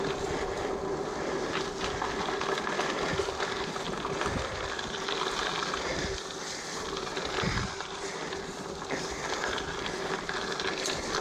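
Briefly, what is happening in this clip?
Giant Fathom mountain bike ridden over a dirt and gravel trail: knobby tyres rolling on the loose surface and the bike rattling and knocking over bumps, with a steady hum underneath.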